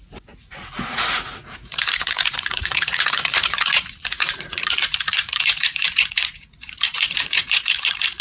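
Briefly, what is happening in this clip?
A spray bottle of metallic mist being shaken hard to mix pigment that had settled on the bottom: a fast rattling in three long bursts.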